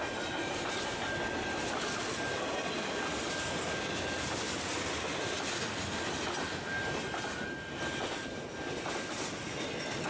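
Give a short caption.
Freight train cars rolling steadily past at close range, their wheels clacking over the rail joints. A steady high-pitched tone runs through much of it.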